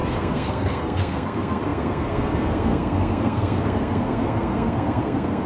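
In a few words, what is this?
train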